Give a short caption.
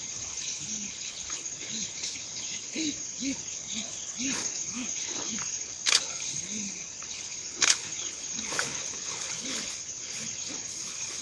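Steady high buzz of forest insects, with a few sharp clicks.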